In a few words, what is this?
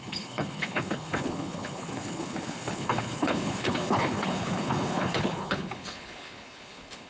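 steam locomotive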